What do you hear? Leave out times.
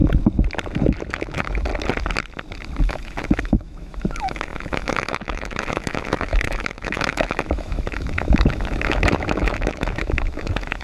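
Freshwater rinse shower spraying down onto a scuba diver's gear and splattering on the camera housing, a dense pattering like heavy rain.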